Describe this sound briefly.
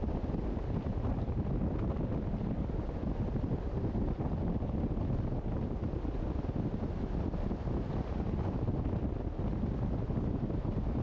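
Wind buffeting the microphone at sea, a steady low rumble over the wash of the water.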